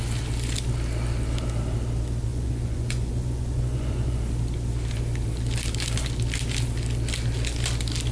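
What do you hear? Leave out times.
Soft crinkling and scattered light clicks as a forearm and elbow press and slide over a bare back, with skin, clothing and the padded treatment table rubbing, over a steady low hum.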